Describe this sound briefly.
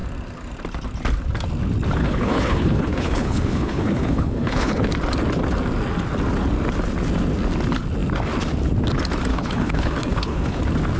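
Mountain bike riding down a dirt trail: wind buffeting the camera microphone and tyres rolling over the ground, with frequent sharp knocks and rattles from the bike over bumps.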